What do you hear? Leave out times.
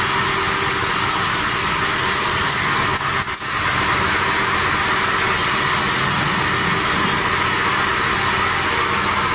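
Metal lathe cutting steel.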